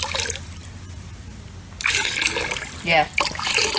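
Vinegar poured in a thin stream from a plastic jug into a bucket of liquid, trickling and splashing. The trickle is heard mainly from about halfway in, when it starts suddenly and stays steady.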